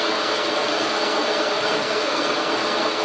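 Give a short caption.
Logan metal lathe running steadily while turning a 2-inch aluminium rod under power feed.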